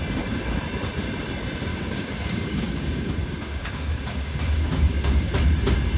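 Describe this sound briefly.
Freight train wagons rolling past: a steady rumble of steel wheels on rail with repeated clicks as the wheelsets cross rail joints.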